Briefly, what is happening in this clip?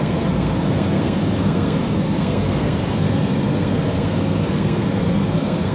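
Steady, loud drone of running machinery in a ship's engine room, even and unbroken.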